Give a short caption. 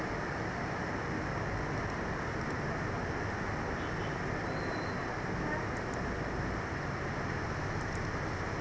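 Steady background noise.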